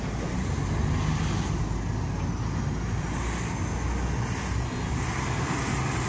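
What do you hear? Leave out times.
Heavy diesel trucks, among them a Kenworth bonneted tractor unit, driving slowly past one after another. Passing cars mix in, making a steady engine and traffic drone.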